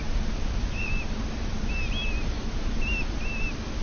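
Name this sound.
bird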